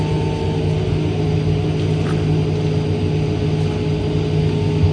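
Steady, even hum of a running motor or fan, several fixed tones with no change in level.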